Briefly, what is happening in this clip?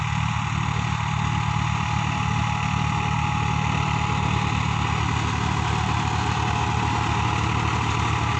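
Diesel engine of a Powertrac tractor running steadily while pulling a seed planter through the field.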